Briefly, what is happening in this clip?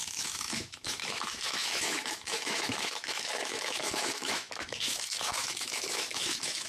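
Clear plastic film wrapper crinkling continuously as hands peel it off a plastic cupcake-shaped toy capsule.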